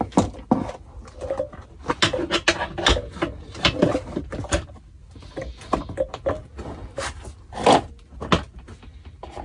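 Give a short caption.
Hand-work noises on a mower seat pan at a workbench.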